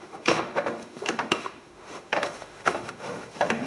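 Plastic radiator cooling fan assembly of a 1997 Pontiac Sunfire being pushed and worked up into place under the car, knocking and scraping against the radiator and the frame: about five sharp clacks with rubbing between them.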